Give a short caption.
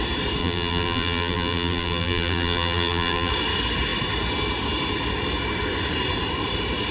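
Antonov An-124-100's four D-18T turbofan engines running at taxi power: a steady jet whine of several high tones over a low rumble.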